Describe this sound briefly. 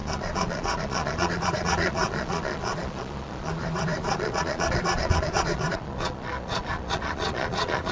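Jeweller's piercing saw cutting thin plywood in quick, even back-and-forth strokes.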